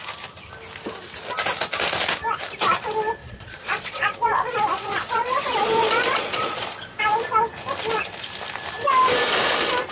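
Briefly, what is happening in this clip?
Thin plastic bags crinkling and rustling as handfuls of neem flowers are pushed into them, with birds calling in the background.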